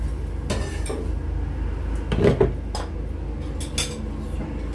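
Kitchen utensils and dishes clinking and knocking as food is served from the pans onto plates: a few separate clinks, the loudest a short cluster about halfway through, over a steady low hum.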